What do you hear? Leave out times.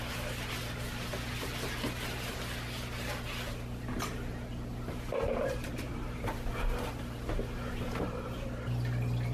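Steady room hum with faint scrubbing of a hand and paper towel over a tiled floor.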